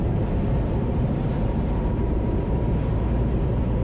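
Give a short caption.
Zenith CH-750 Cruzer's piston engine and propeller running steadily in flight, heard from on board.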